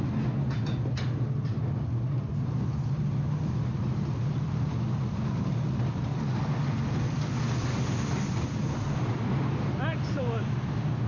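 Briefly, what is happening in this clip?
Small dragon-themed family roller coaster train running on its steel track, a loud steady rumble of wheels and rushing air, with short high squeals rising and falling on and off.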